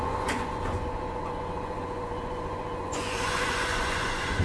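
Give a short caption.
Nishitetsu 5000 series electric train starting off.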